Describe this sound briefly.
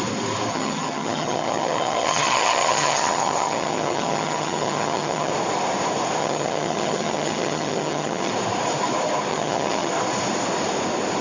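Diesel-hauled passenger train crossing a steel truss railway bridge at close range: a loud, steady rumble and rattle of wheels on the rails and bridge deck as the locomotive and coaches go past.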